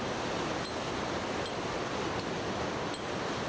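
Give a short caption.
Steady rushing noise of a flood-swollen mountain stream, running strong without letup.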